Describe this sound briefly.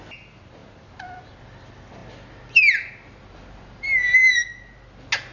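Alexandrine parakeets calling: harsh squawks and whistled notes with bending pitch.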